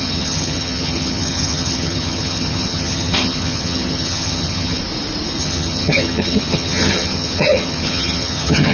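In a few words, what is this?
insects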